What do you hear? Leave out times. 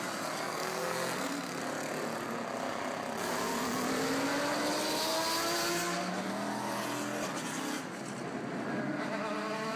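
Grand-Am race cars, a Daytona Prototype and GT cars, accelerating hard out of pit lane one after another, their engines revving up through the gears in repeated rising runs with upshifts between them.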